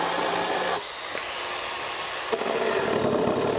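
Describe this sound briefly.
Milwaukee M12 FHS 12-volt battery hatchet pruning saw cutting through a timber board.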